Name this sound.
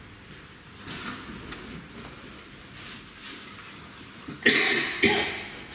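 cough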